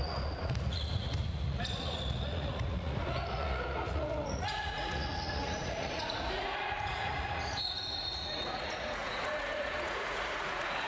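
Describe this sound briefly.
Basketball game sounds in a large hall: the ball bouncing on the hardwood court and players' shoes giving many short, high squeaks, with voices calling out.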